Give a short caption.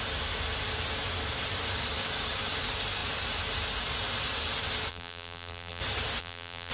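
Bacon and hot dogs sizzling steadily on a hot non-stick induction grill pan.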